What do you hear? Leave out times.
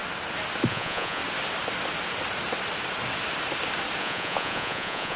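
Heavy hurricane rain falling steadily on pavement, an even hiss.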